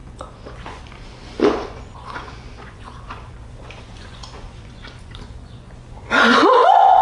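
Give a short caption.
Someone chewing a fizzy chewable electrolyte tablet.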